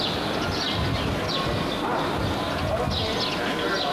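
Outdoor background of many people's voices murmuring, with a run of short high chirps that sweep downward, several each second.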